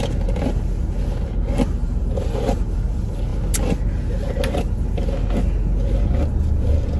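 Paddle brush dragged in repeated strokes through thick, dry, tangled natural hair, detangling it before washing. Under it runs a steady low rumble from the idling car.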